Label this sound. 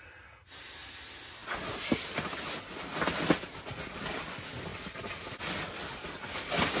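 sleeping bag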